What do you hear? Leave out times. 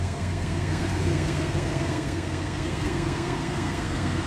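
CVSR passenger train rolling past the tracks.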